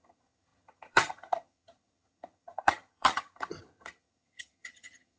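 Plastic body shell of a Hornby Class 56 model locomotive being prised off its chassis: a run of sharp plastic clicks and crackles as the side clips give, the strongest about a second in and near three seconds, then lighter ticks.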